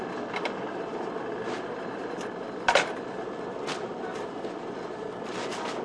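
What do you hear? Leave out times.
Industrial sewing machine running steadily as it stitches a brand label onto a garment, a continuous mechanical whirr.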